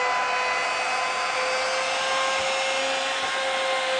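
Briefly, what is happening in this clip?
Trim router with an eighth-inch roundover bit running at a steady high whine while cutting a roundover along wooden edges.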